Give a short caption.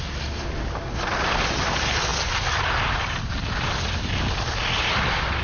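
Wind rumbling on a helmet-mounted camera's microphone while skiing downhill.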